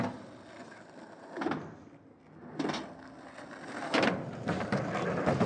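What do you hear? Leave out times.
Skateboard wheels rolling on smooth concrete, cut by many sharp clacks of the board popping, landing and striking obstacles.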